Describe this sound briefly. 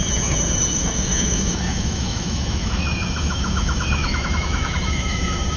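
Forest ambience: insects buzzing steadily at a high pitch, with birds calling and trilling at intervals.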